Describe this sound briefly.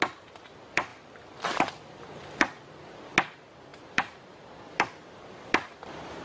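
A blade chopping into the base of a bamboo stalk.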